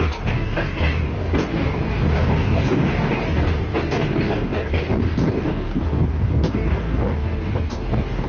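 Pakistan Railways passenger train heard from aboard while running at speed: a steady rumble of wheels on the track, with a sharp clickety-clack from the wheels crossing rail joints about every second and a quarter.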